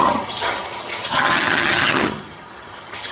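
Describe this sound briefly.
A white wire slipper rack being set down on tiled paving.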